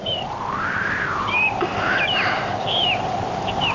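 Several short bird chirps in the second half, over a faint long tone that slides up and back down about a second in.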